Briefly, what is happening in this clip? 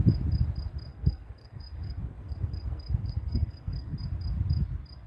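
Crickets chirping in a fast, even, high-pitched pulse.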